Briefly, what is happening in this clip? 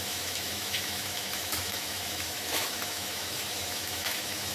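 Onion, green chilli and tomato wedges sizzling in hot oil in a frying pan: a steady hiss with occasional sharp pops.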